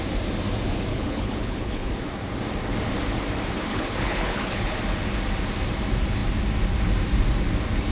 sound of the atlantic ocean, solitude bay at cabo de finisterre, which was assumed to be the most western place of the world. wikipedia knows:
In the area there are many pre-Christian beliefs and sacred locations. There was an Altar Soli on Cape Finisterre, where the Celts engaged in sun worship and assorted rituals.
Greco-Roman historians called the local residents of Cape Finisterre the Nerios. Monte Facho was the place were the Celtic Nerios from Duio carried out their offerings and rites in honor of the sun. Monte Facho is the site of current archaeological investigations and there is evidence of habitation on Monte Facho circa 1000 BCE. There is a Roman Road to the top of Monte Facho and the remnants of ancient structures on the mountain.
recording made end october 2002, few days before the oil tanker prestige crashed 10 miles offshore from this point, causing a huge ecologic disaster in the whole nothern spain.
Fisterra, Spanien, 20 October